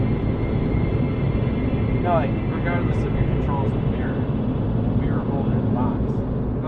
Acura on 5
This is a spliced recording of my trip down highway 5. My friend and I encounter a man and his child in a silver Acura sedan.
Kern County, California, United States of America